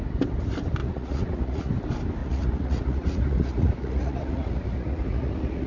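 A plastic engine oil filler cap being twisted off and handled, giving a few light clicks and rubs, over a steady low rumble.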